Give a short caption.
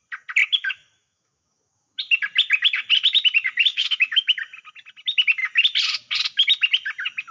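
Nok dok taeng songbird singing rapid, warbling phrases in five loud bursts.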